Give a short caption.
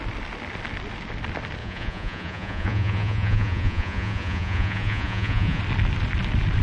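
Bicycle and trailer tyres rolling over a crushed-gravel trail: a steady crunching hiss.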